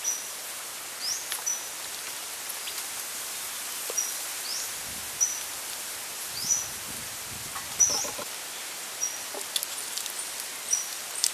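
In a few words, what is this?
knife chopping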